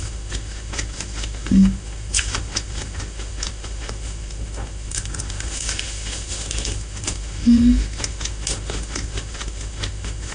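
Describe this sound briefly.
Close-miked biting and chewing of a crispy fried chicken drumstick: scattered crunches and wet chewing clicks.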